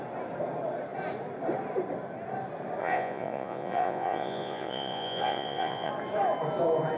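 Crowd murmur and scattered voices echoing in a large hall. About four seconds in, a steady high whistle blast lasts about a second and a half: a referee's whistle.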